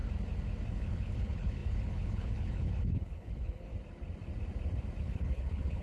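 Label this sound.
train horn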